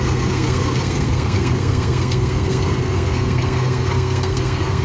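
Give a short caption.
CLAAS Mega 204 combine harvester running steadily while harvesting dry flint corn: engine and threshing machinery working under load, a constant mechanical hum.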